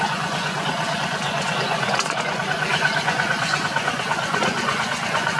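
An engine idling steadily, with one sharp click about two seconds in.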